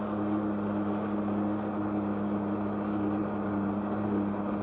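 Jet ski engine running steadily at high revs, pumping water up the hose to drive a flyboard, heard from aboard the jet ski. A constant drone with an unchanging hum.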